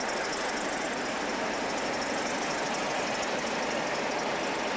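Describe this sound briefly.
Class 47 diesel locomotive running as it hauls a rake of coaches past, with the steady rumble of the train on the track.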